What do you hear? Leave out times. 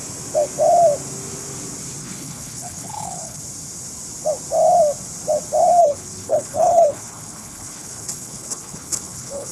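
Spotted doves cooing.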